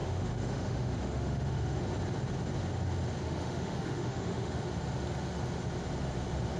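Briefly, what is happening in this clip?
Cabin noise inside a Gillig BRT hybrid-electric transit bus under way: steady drivetrain and road noise. It grows louder past the midpoint as the bus picks up speed, with a faint whine rising in pitch.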